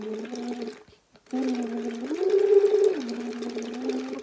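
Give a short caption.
A singer phonating through a straw into a cup of water, the voice buzzing with bubbling water, in a vocal warm-up. About eight short phrases are split by quick breaths. Each phrase slides up and back down in pitch, and each starts a step higher than the one before.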